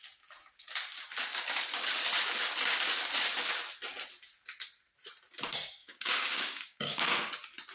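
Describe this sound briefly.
Paper seasoning packets crinkling and tearing in several noisy spells as seasoning is shaken out of them into a pan.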